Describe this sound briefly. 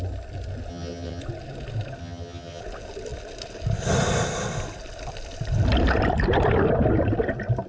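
Scuba diver breathing through a regulator underwater.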